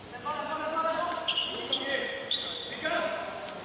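Basketball game on a hard court: players' voices calling out, a basketball bouncing, and short high squeaks, typical of sneakers, from about one and a half seconds in.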